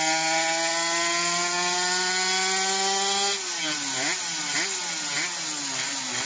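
Suzuki S 50cc two-stroke with a rotary-valve intake and billet cylinder running at high revs under load on a dyno, its pitch climbing slowly through a full-throttle pull. A little past halfway the revs drop, and the engine is then blipped up and down several times, about twice a second.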